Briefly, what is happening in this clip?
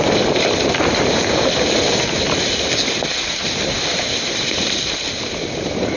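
Mountain bike rolling down a forest trail deep in dry leaves: tyres rustling and crunching through the leaf litter.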